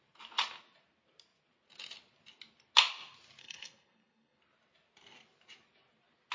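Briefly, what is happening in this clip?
A blade scraping white slate pencils in short separate strokes, with pauses between them.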